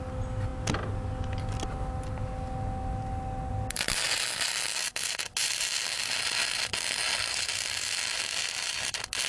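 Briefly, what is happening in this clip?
Flux-core wire-feed (MIG) welding arc crackling and sizzling.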